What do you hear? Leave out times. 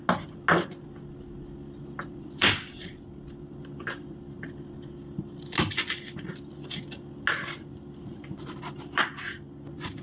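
Kitchen knife slicing onion and tomato on a wooden cutting board.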